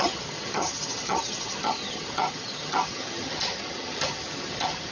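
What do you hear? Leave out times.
Claw hammer driving nails into round wooden logs.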